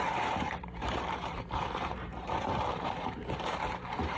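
Paper coffee filter rustling and crinkling as hands open it out and press it into a drip coffee maker's filter basket, with one sharper knock near the end.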